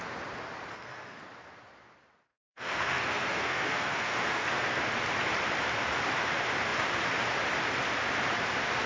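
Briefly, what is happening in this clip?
Steady rain falling on leafy trees, an even hiss with no distinct drops standing out.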